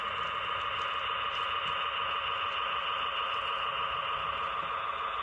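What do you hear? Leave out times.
Model railway locomotive's onboard sound decoder playing a steady engine sound through its small speaker as the train runs into a siding.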